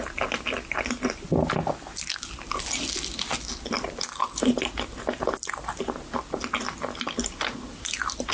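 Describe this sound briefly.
A person biting into and chewing a chocolate-coated choux cream puff: the chocolate shell crunches and cracks between the teeth, with many quick crackles and wet chewing sounds throughout.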